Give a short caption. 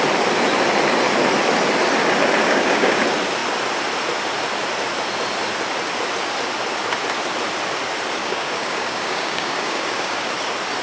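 Iwatani Junior Compact cassette-gas burner running with a steady hiss under a small pan of water being brought to the boil.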